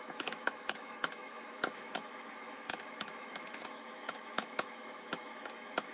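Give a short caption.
A knife slicing frozen bananas on a ceramic plate.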